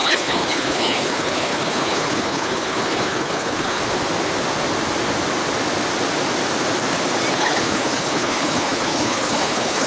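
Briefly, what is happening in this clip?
Shallow, fast river rushing over stones in a steady, unbroken wash of water noise.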